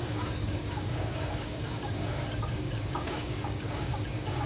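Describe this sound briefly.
A steady hum and hiss.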